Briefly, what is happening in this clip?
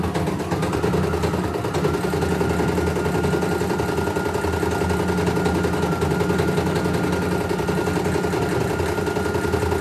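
CNY E900 computerized embroidery machine stitching a test design, its needle clattering rapidly and steadily, with a steady high whine alongside.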